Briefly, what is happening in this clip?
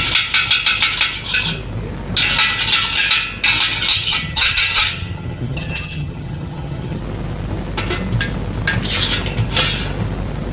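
Welding of eye-bolt studs onto a square steel tennis post.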